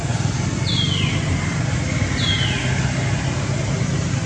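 Steady low drone of a running vehicle engine, with two short high calls, each sliding downward, about a second and a half apart.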